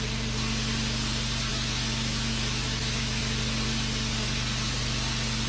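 Pressure washer blasting a concrete patio: the steady hiss of the high-pressure water jet hitting the concrete over the constant low hum of the washer's motor.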